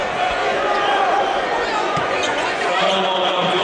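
Crowd in a basketball gym talking and calling out during a stoppage after a foul, with a few faint knocks of a basketball bouncing on the floor. A steady hum comes in near the end.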